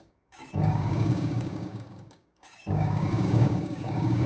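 Sewing machine driven by a belt from an add-on electric motor, running in two bursts of about two seconds each with a short stop between, starting and stopping as its foot pedal speed control is pressed and released.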